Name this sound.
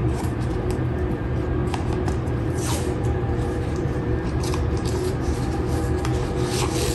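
scissors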